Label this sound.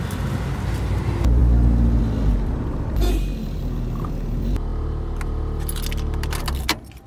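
car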